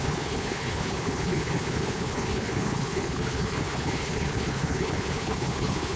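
Wheat pouring steadily from an overhead hopper spout into a steel tipping trailer, an even rushing hiss, with an engine running in the background.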